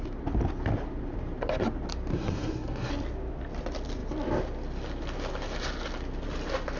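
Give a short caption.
Crinkling and rustling of football trading card packaging being handled and opened.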